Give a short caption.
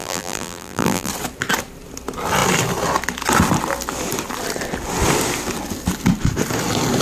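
Shiny plastic wrapping film on a parcel crinkling and tearing as it is pulled open by hand, with a run of sharp crackles and snaps among the rustling.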